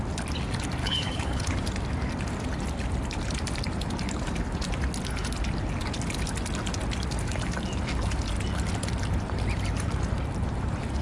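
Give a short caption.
Mute swans and mallards feeding on floating pellets at the water's edge: steady small dabbling and pecking clicks and water sloshing over a low background rumble.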